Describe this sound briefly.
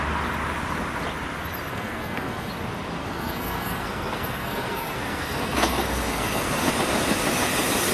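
Bombardier MR-90 electric multiple-unit commuter train passing at speed.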